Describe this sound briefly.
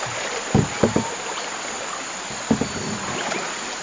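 Wooden dugout canoe under way on a river: irregular knocks of pole and paddle against the hull and splashes of water, over a steady high-pitched drone.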